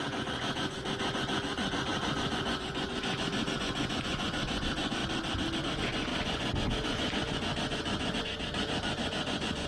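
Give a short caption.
A P-SB7 spirit box scanning radio stations: continuous loud static hiss, finely chopped as the receiver sweeps, with a couple of sharper pops.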